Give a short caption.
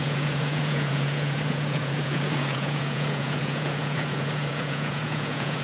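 A steady low mechanical hum at one even pitch, with a constant hiss over it, from a motor or engine running in the background.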